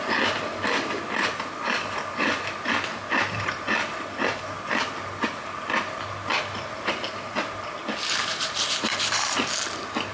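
Close-up chewing of a crunchy Indian snack mix of sev noodles, puffed rice and peanuts, about two crunches a second that grow fainter. Near the end, a metal spoon rustles and scrapes through the dry mix in the bowl.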